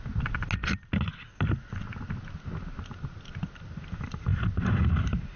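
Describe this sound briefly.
Wind rumbling on the microphone.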